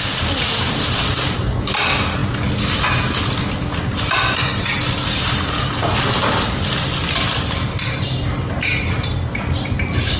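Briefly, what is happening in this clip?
Plastic bags and food wrapping rustling as a takeaway meal is unwrapped onto a plate, with a few sharp clinks of plates and spoons, over a steady low hum.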